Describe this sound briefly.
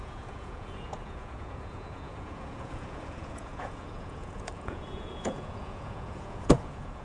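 Motorcycle top case being shut and latched. A few light knocks of handling come first.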